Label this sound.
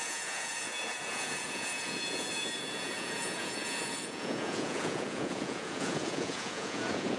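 train wheels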